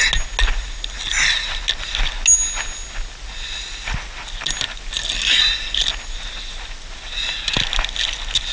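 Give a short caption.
A flat pry bar scraping and rasping under asphalt shingles in repeated strokes.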